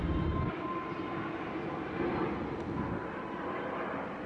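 Airbus A320-family airliner's twin jet engines at climb power after takeoff: a steady broad rumble with a constant high whine, whose deep low end drops away abruptly in the first second.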